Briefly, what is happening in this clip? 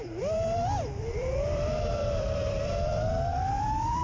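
FPV quadcopter's brushless motors and propellers whining, the pitch rising and falling with the throttle.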